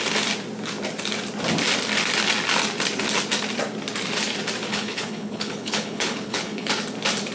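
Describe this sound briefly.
Plastic bag of brownie mix crinkling continuously as it is handled and worked open, with many irregular sharp crackles.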